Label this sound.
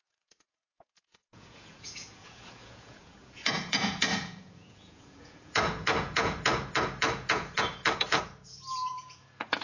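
hammer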